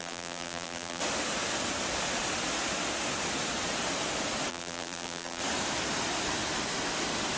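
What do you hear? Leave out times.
Large waterfall pouring down onto rocks: a loud, steady rush of water.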